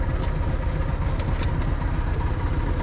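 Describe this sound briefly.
Massey Ferguson MF 254S tractor's diesel engine idling steadily, with a few sharp metallic clicks as the hitch and linkage of the Fahr KM 20 drum mower are handled.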